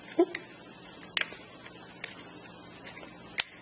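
Small clicks and taps of plastic LEGO EV3 parts and a connector cable being handled, with a few sharper ones about half a second, a second and a half, and three and a half seconds in.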